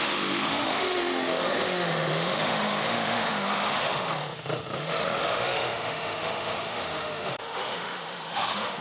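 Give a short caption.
Enduro dirt bike engines revving hard under load on a steep, loose forest climb, the pitch rising and falling with the throttle.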